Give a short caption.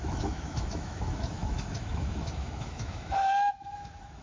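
A steam-hauled passenger train with two GWR Large Prairie 2-6-2 tank engines passing close by: a heavy rumble of coaches and wheels with regular clicks over the rails.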